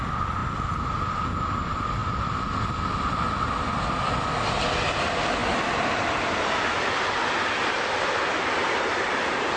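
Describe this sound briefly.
A long freight train of covered hopper wagons passing close by behind two electric locomotives running in tandem.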